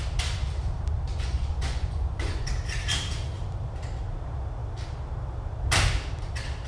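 A plastic T5 LED light fixture is handled and pushed up into its metal mounting clips on a ceiling, giving a series of short scrapes, clicks and small creaks. A louder scrape comes about five and a half seconds in.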